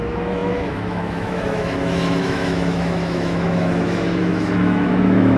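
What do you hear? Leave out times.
A vehicle engine running at a steady pitch.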